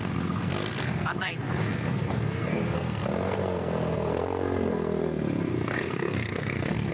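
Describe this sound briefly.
Dirt bike engines running and revving as they pass, the pitch rising and falling several times over a steady rumble, with crowd voices mixed in.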